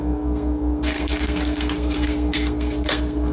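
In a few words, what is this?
plastic packaging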